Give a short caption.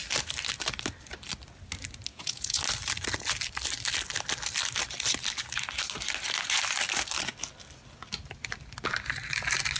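Plastic packaging of a blind toy pumpkin crinkling and tearing as it is unwrapped and opened by hand.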